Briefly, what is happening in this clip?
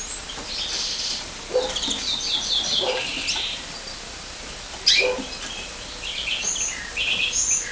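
Small cage birds chirping in short, scattered calls, with a few brief flutters of wings in the cages.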